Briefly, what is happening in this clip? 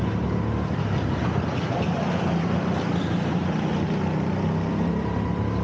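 Go-kart engine heard onboard, running steadily at racing speed, its pitch rising and falling gently through the corners.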